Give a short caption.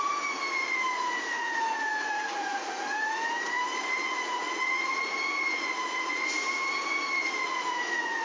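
A fire apparatus siren heard from inside the cab, one continuous wail that rises and falls slowly and unevenly.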